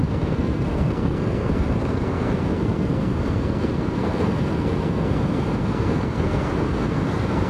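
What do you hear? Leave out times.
Steady riding noise from a KTM 890 SMT motorcycle on the move: its parallel-twin engine running under wind and road noise, even throughout with no revving or sudden sounds.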